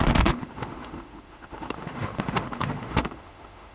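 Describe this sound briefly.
Handling noise from a camera being moved and set into a new position.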